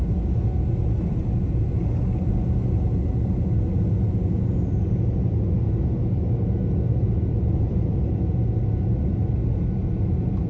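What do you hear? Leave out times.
The GE90 turbofan engines of a Boeing 777-300ER at takeoff thrust, heard from inside the cabin.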